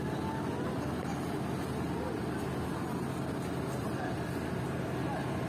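Steady low rumble of idling vehicle engines, with faint distant voices.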